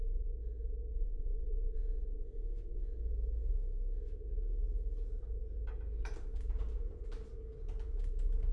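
A low, steady rumble with a constant hum. About six seconds in, a rapid run of sharp knocks and rattles joins it.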